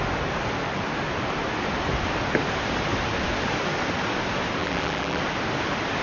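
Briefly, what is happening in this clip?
A steady, even hiss of outdoor background noise.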